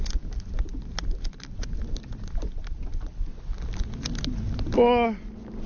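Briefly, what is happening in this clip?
Handling noise of soft-plastic bait packs being rummaged through in a tackle bag: irregular crinkling, rustling and clicking over a low rumble.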